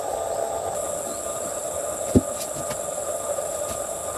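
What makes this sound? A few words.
hum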